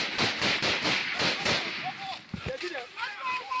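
Rapid rifle gunfire in a firefight: many shots in quick succession, dense for about the first two seconds and then thinning out, with men shouting.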